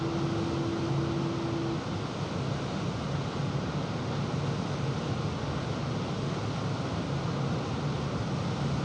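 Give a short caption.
Steady rush of wind on the microphone and water along the hull of a moving passenger boat, over the low steady hum of its engine.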